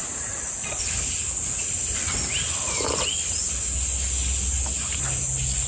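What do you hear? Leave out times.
Steady high-pitched drone of insects in the surrounding vegetation.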